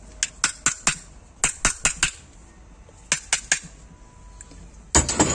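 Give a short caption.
Small, sharp metallic clicks, a dozen or so in loose groups, as the metal parts of a tractor diesel pump's oil filler cap are fitted back together by hand and with pliers.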